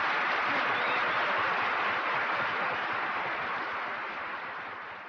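Audience applauding, a dense clapping that fades out toward the end.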